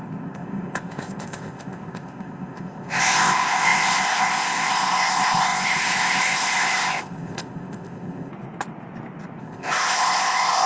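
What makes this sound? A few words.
hedge trimmer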